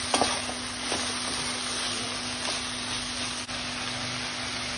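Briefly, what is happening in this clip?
Prawns, carrots, peas and onion frying in oil in a pan, sizzling steadily while a spatula stirs them, with occasional scrapes and taps on the pan.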